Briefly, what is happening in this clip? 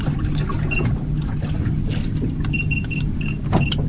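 A boat's motor running steadily while under way, with frequent knocks and rattles from the hull and loose gear. Short high beeps repeat now and then.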